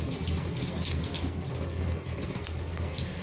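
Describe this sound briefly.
Engine coolant trickling and splashing out of the opened thermostat housing into a catch jug, over a steady low hum.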